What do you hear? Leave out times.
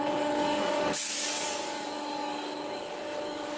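Machinery of a PUR glue laminating line running: a steady loud motor whine of several tones over a hiss.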